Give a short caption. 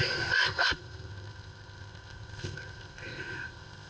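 Land Rover Discovery 4 engine pulling the heavy SUV through deep snow, a steady rise of engine and snow noise.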